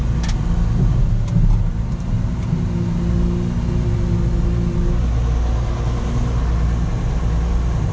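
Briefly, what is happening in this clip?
Caterpillar 140H motor grader's diesel engine running steadily as the grader is driven, heard from inside the cab.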